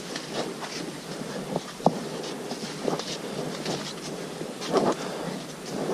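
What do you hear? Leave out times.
Footsteps of hikers walking on a muddy forest trail: an irregular run of soft steps over a steady background hiss.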